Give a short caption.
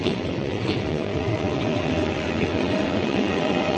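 PKP Intercity passenger coaches rolling past close by, wheels rattling and clicking on the track.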